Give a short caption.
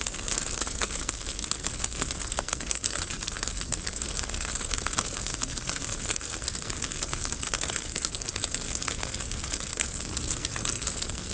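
Steady rain falling, a dense crackling patter of many fine drops that neither builds nor fades.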